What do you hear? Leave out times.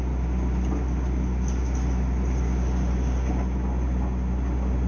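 Diesel engine of heavy shipyard machinery running steadily at a low drone.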